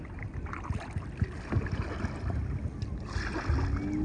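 Kayak paddle strokes dipping and splashing in choppy water, with wind rumbling on the microphone; a louder wash of water comes about three seconds in.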